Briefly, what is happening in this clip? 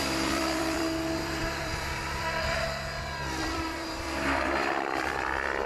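Electric RC helicopter spooling up.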